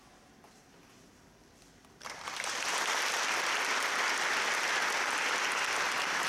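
Audience applauding, breaking out suddenly about one and a half seconds in after a quiet pause and holding steady.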